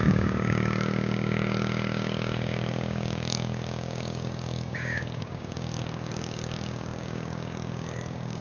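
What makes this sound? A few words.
engine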